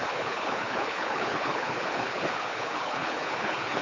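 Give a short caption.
Steady, even rushing noise with no distinct sounds standing out.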